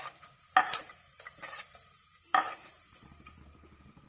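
Fenugreek, cumin and fennel seeds frying in hot mustard oil with a faint sizzle, while a metal spoon stirs and knocks against the pan about four times.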